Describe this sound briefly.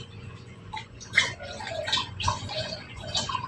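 Thin stream of water from a water ionizer's outlet hose pouring into a large empty-sounding plastic water jug, splashing and trickling.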